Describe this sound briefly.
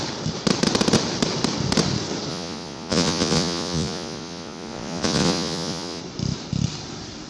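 Fireworks display: aerial shells bursting with repeated sharp bangs, some in quick clusters and a few loud single booms, over a continuous crackle of sparks.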